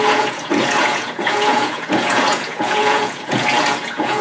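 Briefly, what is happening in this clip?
Whirlpool WTW4800 belt-drive top-load washer agitating a full tub of water and laundry: rhythmic swishing and sloshing with each back-and-forth stroke of the agitator, over a steady hum from the machine.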